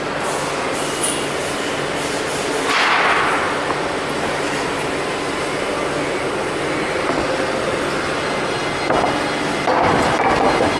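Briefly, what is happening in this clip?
Sawmill machinery running with a steady hum.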